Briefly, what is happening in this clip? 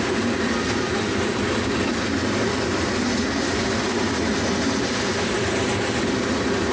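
Freight cars rolling past: a steady, loud noise of steel wheels running on the rails.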